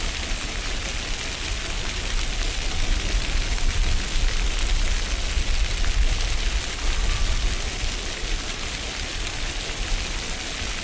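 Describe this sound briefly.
Floor fountain jets splashing: water shooting up and falling back onto wet stone paving, a steady hiss of falling water with a low rumble underneath.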